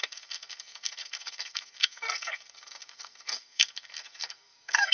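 Ratchet wrench clicking in quick runs as it tightens the bolt on a battery cable terminal, with a short pause near the end before a faster run of clicks.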